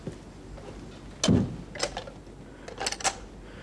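A single dull thump about one and a half seconds in, followed by a light click and then a quick cluster of small clicks and knocks near the end.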